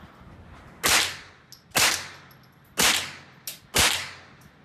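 Four shots from a Tippmann M4-22 semi-automatic .22 LR rifle, fired about a second apart, each sharp crack followed by a short fading ring.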